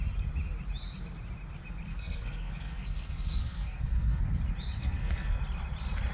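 Birds chirping outdoors: short high chirps about once a second over a low, steady rumble.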